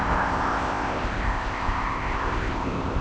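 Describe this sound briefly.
Road traffic passing: steady engine and tyre noise from cars on the street.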